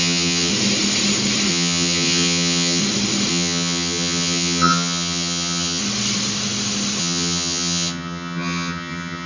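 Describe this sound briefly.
Airbrush spraying paint in hissing bursts.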